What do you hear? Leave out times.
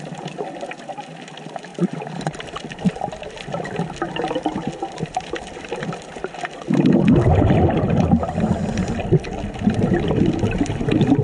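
Underwater sound of a scuba diver breathing through a regulator.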